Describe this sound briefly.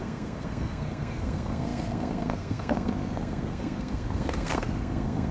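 Cat purring in low, uneven patches, with a few sharp clicks.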